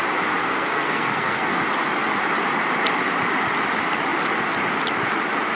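Shallow water moving over a sandy, stony bottom: a steady rush of water with a few faint ticks.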